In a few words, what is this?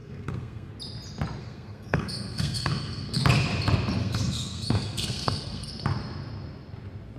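basketball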